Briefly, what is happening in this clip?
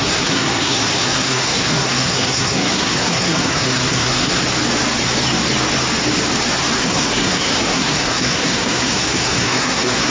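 An engine running steadily at an even pitch under a constant rushing noise.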